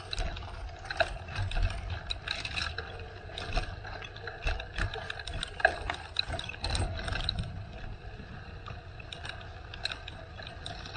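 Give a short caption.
Bicycle being ridden over a rough path: the bike rattles, with many irregular clicks and knocks over a steady low rumble.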